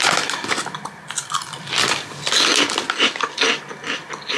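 A person chewing a crunchy wheat-based snack (Lay's BocaBits) close to the microphone: a run of crisp crunches, loudest at the first bite and then repeating irregularly as it is chewed.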